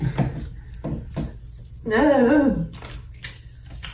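A woman's wavering, pained whine lasting under a second, about two seconds in, as she reacts to an extremely sour candy. Soft scattered clicks and mouth noises come before and after it.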